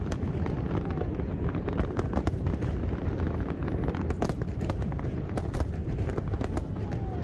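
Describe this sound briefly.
Fireworks display: a rapid, unbroken barrage of shell bursts and crackling over a steady low rumble.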